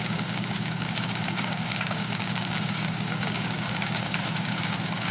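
A fire truck's engine running steadily at idle, with faint crackling from the burning house over it.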